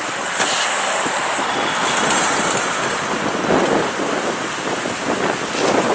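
Wind rushing and buffeting on the microphone, mixed with a car driving past; the noise drops off suddenly near the end.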